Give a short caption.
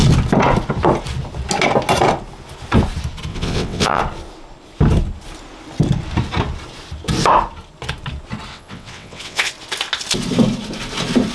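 Wooden pieces knocked, set down and scraped against each other in irregular sharp knocks and rubs.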